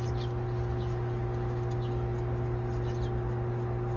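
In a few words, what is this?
hum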